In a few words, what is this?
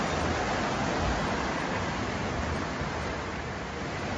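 hammer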